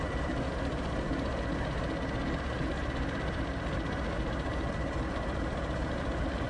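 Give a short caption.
British Rail Class 08 shunter's English Electric six-cylinder diesel idling with a steady, deep rumble.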